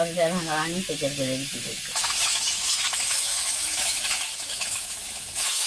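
Small fish sizzling in hot oil in an iron wok, with a metal spatula scraping and stirring them. The sizzle jumps much louder a little past five seconds in. A short stretch of a voice comes before the frying starts.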